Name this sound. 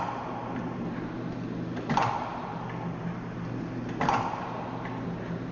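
knock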